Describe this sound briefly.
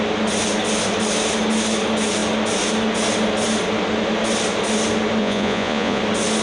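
HVLP paint spray gun hissing steadily as it sprays paint onto an engine, with a steady hum underneath. The highest part of the hiss drops out briefly a few times.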